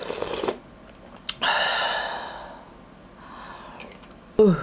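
A person slurping hot ramen broth from a spoon: a short slurp, then a longer breathy slurp or exhale that fades over about a second, and a brief falling vocal 'ah' near the end.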